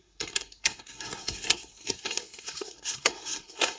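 Screwdriver turning a screw into a plastic accessory mount on a helmet shell: a run of small, irregular clicks and scrapes.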